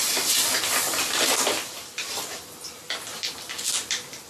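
Rustling of plastic bags and newspaper packing being handled in a shipping box, loudest in the first couple of seconds, then softer with a few short rustles.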